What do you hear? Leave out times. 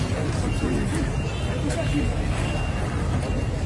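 Street noise: people's voices over a steady low rumble of motor traffic.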